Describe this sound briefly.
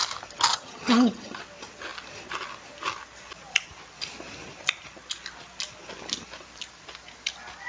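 Close-up crunching and chewing of deep-fried crispy chicken skin: a run of sharp, crackling bites.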